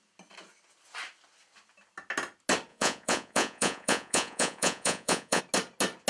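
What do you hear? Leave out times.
A hammer striking a round steel rod clamped in a bench vise to bend it over.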